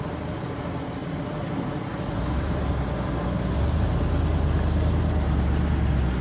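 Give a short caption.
Ford F700 truck's 7.0 L V8 engine idling steadily.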